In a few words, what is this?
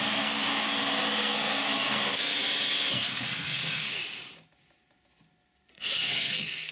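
power drill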